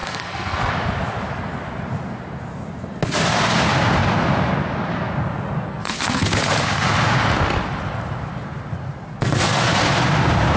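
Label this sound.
fireworks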